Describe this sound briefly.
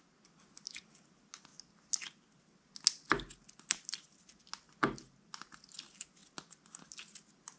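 Clear slime being stretched and squeezed by hand, giving irregular small crackles and pops. Later, slime cubes are handled in a plastic ice-cube tray, with a few louder sharp clicks.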